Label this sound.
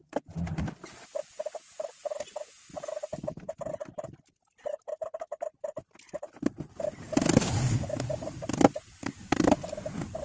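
hammer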